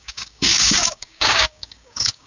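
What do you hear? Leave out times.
About seven short rustling and scraping noises.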